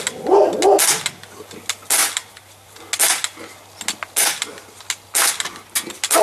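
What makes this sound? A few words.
BB pistol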